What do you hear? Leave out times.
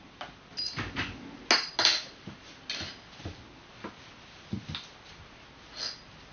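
Irregular taps, scuffles and light metallic clinks as a British Shorthair kitten plays on a hard surface around a metal rod.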